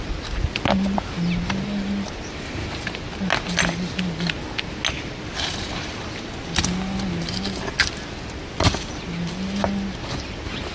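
Irregular sharp clicks and knocks, about seven, spaced one to three seconds apart, like small objects being handled or struck. A faint low tone comes and goes between them.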